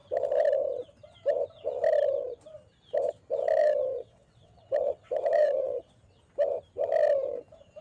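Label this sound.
dove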